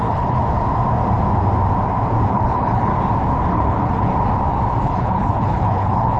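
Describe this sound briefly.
Singapore MRT train running between stations, heard from inside the carriage: a steady rumble with a constant whine.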